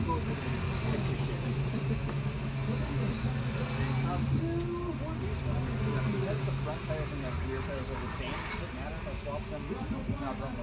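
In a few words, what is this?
engine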